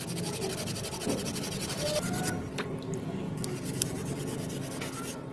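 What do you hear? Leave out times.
A sponge scrubbing the steel jaws and handles of needle-nose pliers in a tub of water: steady rubbing and scratching strokes with a couple of short breaks.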